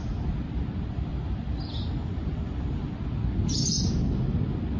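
Long, unbroken low rumble of rolling thunder from a severe thunderstorm, with a few short bird chirps over it, the loudest near the end.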